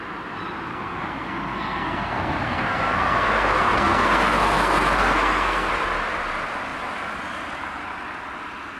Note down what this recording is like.
Standing on the pavement just as the last daylight is fading. In the trees above jackdaws are nesting and making daft noises. Somewhere amongst the rooftops behind, seagulls are nesting. You can hear the baby seagulls making a noise. A few cars pass. Tascam DR40, built-in mics.